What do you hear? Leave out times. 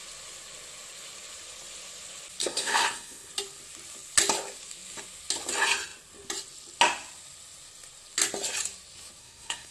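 Vegetables sizzling steadily as they fry in a metal pressure cooker, with bursts of a spoon scraping and clinking against the pot as they are stirred.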